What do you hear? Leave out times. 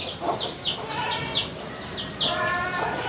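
Chickens clucking and calling.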